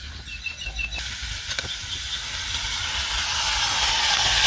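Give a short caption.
Food frying in a pot over a wood fire.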